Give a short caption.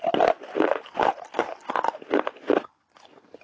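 Pieces of water-soaked Mexican clay pot being chewed close to a clip-on microphone.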